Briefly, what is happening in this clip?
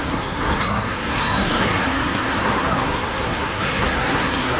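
Underwater water noise.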